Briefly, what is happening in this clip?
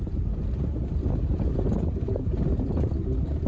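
A vehicle driving on a rough road: steady engine and road rumble with wind buffeting the microphone.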